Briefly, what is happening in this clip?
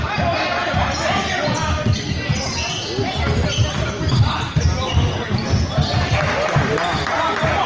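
A basketball being dribbled and bouncing on a hard gym floor in a large echoing hall, under continuous chatter and calls from players and spectators.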